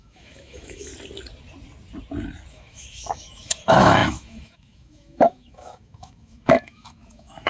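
Large knife chopping into the husk of a young green coconut on a wooden chopping stump: three sharp strikes over the last few seconds, roughly a second apart. A loud, rough half-second burst of noise comes about halfway through.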